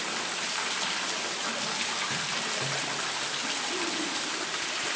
Mériel, France - Around the Source in a undergroud Quarry
Il y a une source dans les carrières abandonnées d'Hennocque, nous essayons de trouver notre chemin à travers les couloirs inondés.
Some of the tunnels of the abandonned Quarry Hennocque are flooded.
We are trying to find our way around the water source.
/zoom h4n intern xy mic